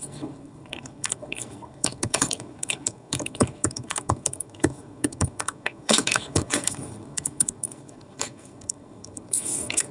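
Keystrokes on a computer keyboard as an address is typed. They come faint and irregular, in short runs with pauses between, and the runs are densest about two and six seconds in.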